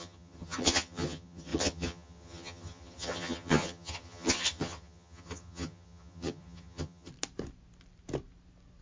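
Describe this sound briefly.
Fluffy shaving-cream slime being squeezed, poked and pulled apart by hand.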